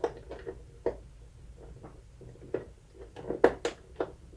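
Irregular plastic clicks and knocks as a cover is pressed and worked onto a plastic projector housing, a tight fit that will not snap in; the loudest knock comes a little after the middle.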